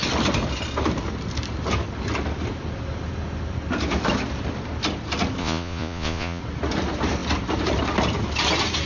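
Automated side-loader garbage truck's engine running steadily while its hydraulic arm grabs a wheeled cart, lifts it and tips it into the hopper. Bursts of clunks and clatter from the cart and its contents come about four seconds in and again near the end.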